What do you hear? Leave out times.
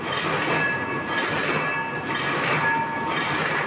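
Automatic shuttleless wire mesh weaving loom running.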